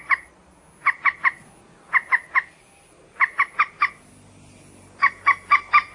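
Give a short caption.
Common moorhen calling.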